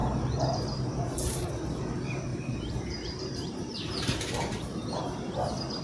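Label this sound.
chirping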